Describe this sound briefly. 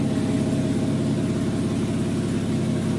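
Straight-piped Porsche Cayman S flat-six, its exhaust cut off from the collector back, running steadily and loud.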